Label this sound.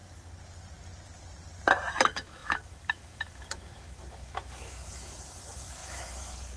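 frying vegetables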